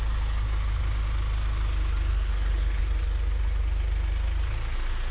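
Bucket truck's engine running steadily with a low drone, the lowest rumble shifting slightly about four and a half seconds in.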